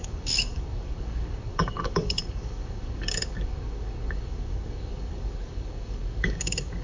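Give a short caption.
Irregular metal clinks and knocks of a socket and ratchet wrench being handled and fitted onto a mower-deck spindle's pulley bolt.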